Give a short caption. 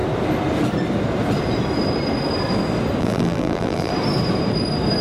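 JR 285 series 'Sunrise' sleeper electric train rolling slowly into the platform with a steady rumble.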